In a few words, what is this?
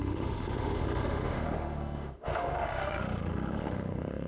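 tiger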